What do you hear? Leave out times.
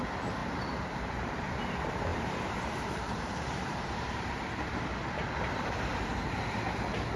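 An electric streetcar running along street-running track amid passing car traffic, a steady mix of rail and road noise.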